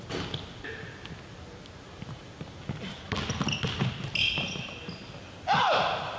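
A basketball dribbled on a hardwood gym floor, with a quick run of three bounces in the middle. Sneakers squeak briefly on the court.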